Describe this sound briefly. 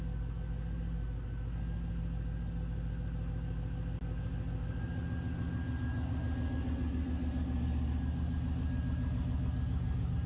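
2006 Pontiac GTO's LS2 V8 idling through aftermarket long-tube headers and an X-pipe, heard at the exhaust tips.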